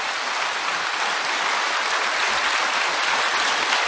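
A large hall audience applauding steadily, growing a little louder.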